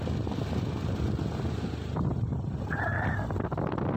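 Motorcycle engine running steadily on a downhill ride, with wind rumbling on the microphone. A short high-pitched squeal sounds about three seconds in.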